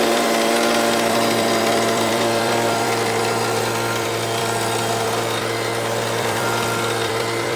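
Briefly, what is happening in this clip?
Garden blower-vacuum running steadily, blowing snow off paving stones.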